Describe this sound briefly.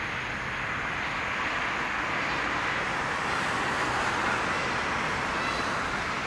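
Airbus A340-300's four CFM56 turbofan engines at takeoff power during the takeoff roll, heard as a steady rushing jet noise.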